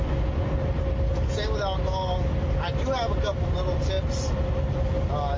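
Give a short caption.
Inside a semi-truck's cab at highway speed: a steady, loud low drone of engine and road noise with a constant whine over it.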